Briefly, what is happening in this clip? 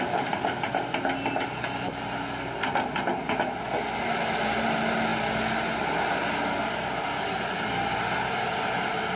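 Volvo EC210D crawler excavator working a dig cycle: its diesel engine and hydraulics run steadily under load.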